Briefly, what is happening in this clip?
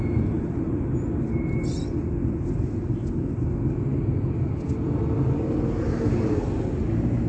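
Steady engine and road rumble of a car driving in traffic, heard from inside the cabin.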